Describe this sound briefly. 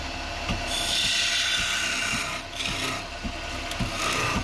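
Wood lathe running while a turning tool rubs and scrapes against the spinning wood in bursts.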